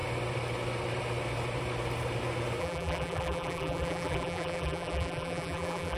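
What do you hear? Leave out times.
Pool pump motor running with a steady hum.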